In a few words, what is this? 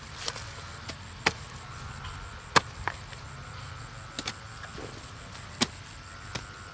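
chopping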